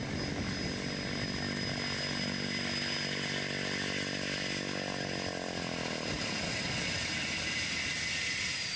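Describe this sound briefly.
Cessna 208 Grand Caravan's single turboprop engine running as the plane taxis.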